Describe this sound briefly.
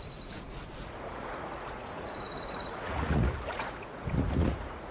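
Small birds chirping in quick high trills.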